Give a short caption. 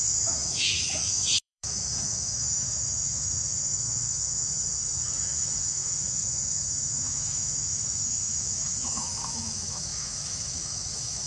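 Steady high-pitched chorus of insects over a low background rumble, with a few faint short chirps.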